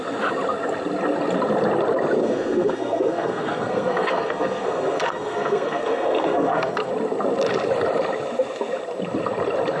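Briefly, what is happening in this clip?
Underwater sound of scuba divers breathing through their regulators: a steady rushing and gurgling of exhaust bubbles that swells and fades with each breath, with a few sharp clicks.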